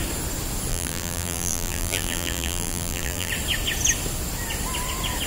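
Forest ambience: a low steady background haze with a faint, constant high whine, over which short runs of quick chirps from small wild creatures repeat every second or two.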